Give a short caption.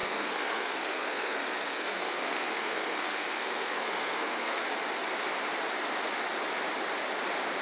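Bistrica waterfall cascading over boulders: a loud, steady rush of falling white water that never lets up.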